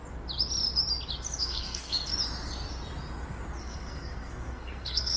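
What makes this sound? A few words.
songbird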